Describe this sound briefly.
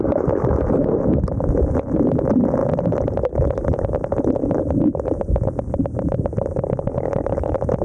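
Creek water heard through a submerged camera: a muffled rumbling and gurgling, with many small clicks and knocks as a gloved hand moves gravel on the creek bottom.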